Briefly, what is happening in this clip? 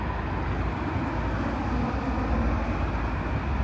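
Commuter train running past on the tracks with a steady heavy rumble of wheels on rail.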